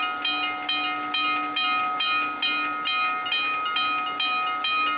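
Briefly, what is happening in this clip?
Level crossing warning bells ringing in rapid, evenly repeated strikes, each ringing on at fixed pitches. They warn that a train is coming while the barriers are down.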